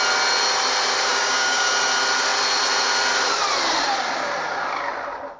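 Titan TTL758CHN 2000 W electric chainsaw running at full speed with no load, run over a board to check that the chain oiler is working. About three and a half seconds in the trigger is released and the motor winds down with a falling whine, the chain stopping about two seconds later.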